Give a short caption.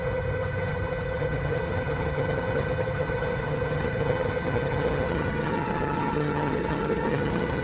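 The four 55 mm electric ducted fans of an RC C-17 Globemaster model give a steady, high-pitched whine.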